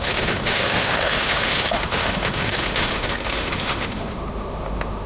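Clear plastic bag of boilies being handled, the plastic crinkling. It starts about half a second in, is loudest for the next second or so, then thins out into scattered crackles.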